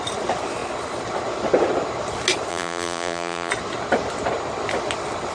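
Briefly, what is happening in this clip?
Pressure flaking a slab of cherry quartz with a long-handled pointed flaker.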